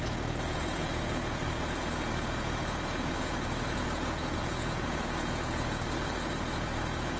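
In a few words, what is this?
fire engine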